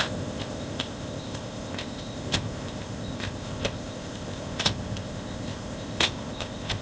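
2019 Donruss Optic baseball cards being sorted by hand, each card flicked off the stack or slid behind it with a light, sharp click, about ten irregular clicks roughly one a second. Under the clicks runs a faint, steady high-pitched tone.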